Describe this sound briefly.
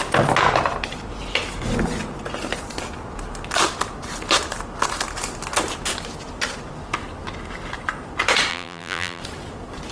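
Unboxing handling noises: irregular taps, clicks and short rustles of cardboard packaging and a phone case being handled, with a few sharper knocks.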